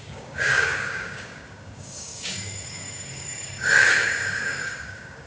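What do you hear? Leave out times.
A woman breathing hard under the strain of holding a plank.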